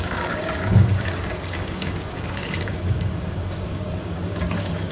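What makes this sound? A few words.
pouring liquid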